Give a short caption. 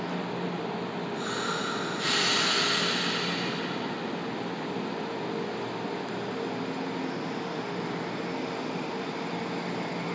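São Paulo Metro train running through an underground station, with a steady rumble of wheels and motors.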